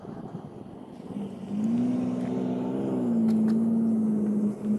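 A motor engine running steadily, coming in about one and a half seconds in. Its pitch steps up a little, then settles slightly lower, over wind noise on the microphone.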